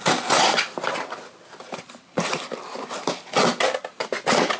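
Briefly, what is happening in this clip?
Knife blade cutting along the seam of a corrugated cardboard box, giving irregular rasping strokes of cardboard scraping and tearing.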